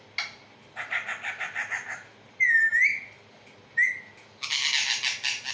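A pet parakeet calling: two sharp squawks, then a fast chattering run of calls, a loud whistle that dips and rises again, a short whistle, and a long harsh screech near the end.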